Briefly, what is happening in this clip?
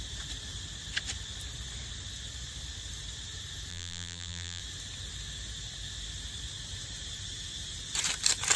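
Steady chorus of insects over a low rumble.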